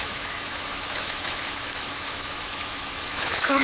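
A steady, even hiss with no distinct events; near the end a woman starts singing in a helium-altered voice, holding level notes.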